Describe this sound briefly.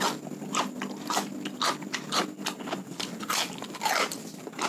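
Close-up eating sounds: chewing with irregular crunches throughout, from a meal of soy-sauce chicken thigh, rice and raw cucumber eaten by hand.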